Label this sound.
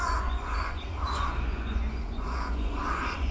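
jackdaw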